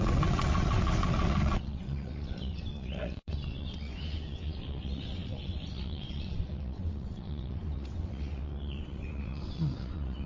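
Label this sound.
engine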